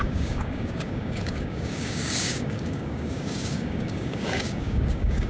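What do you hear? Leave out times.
Cooked noodles being lifted from a steel pot onto a metal tray by hand and with a slotted metal spoon: soft squishing and scraping, with a couple of light clicks of the spoon, over a steady low rumble.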